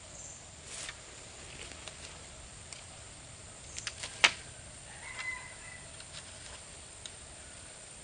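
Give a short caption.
Scattered light clicks and knocks.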